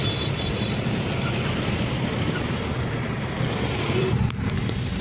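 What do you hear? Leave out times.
City road traffic heard from inside a moving taxi: a steady low rumble of engines and tyre noise.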